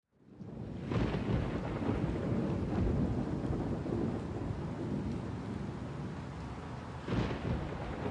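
Rain and thunder fading in from silence: steady rain with two louder claps of thunder, one about a second in and one near the end.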